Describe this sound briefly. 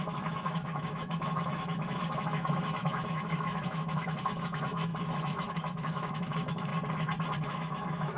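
A Valterra Sewer Solution, powered by garden-hose water pressure, running as it drains the black-tank simulator, with water rushing and a steady droning tone.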